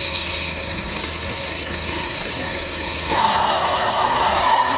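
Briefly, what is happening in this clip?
Battioni Pagani rotary vane vacuum pump running steadily with a constant low hum, drawing air in at the tanker's open suction inlet.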